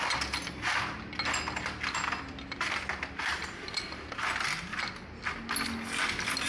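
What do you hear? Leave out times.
Adjustable wrench clinking and scraping against the steel fitting and housing of a Toyota Kijang power-steering rack as it is turned in short strokes and regripped: an irregular run of sharp metallic clicks and clanks.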